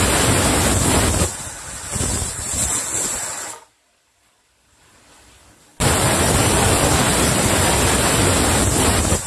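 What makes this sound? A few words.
pressure cooker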